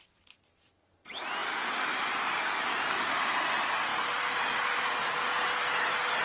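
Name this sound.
vacuum cleaner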